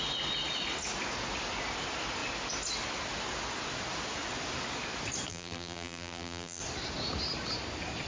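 Forest ambience: a steady background hiss with small birds chirping, a short trill near the start and brief chirps scattered through. One sharp click sounds a little before the middle.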